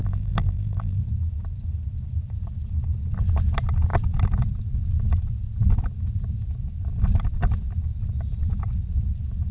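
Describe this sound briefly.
Vehicle cabin noise while driving a rough dirt trail: a steady low engine and tyre drone, with scattered knocks and rattles as the vehicle jolts over bumps.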